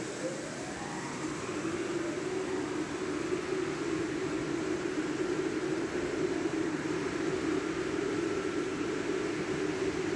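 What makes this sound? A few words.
car wash dryer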